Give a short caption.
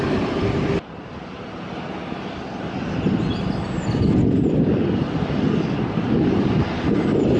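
Twin rear-engined business jets landing.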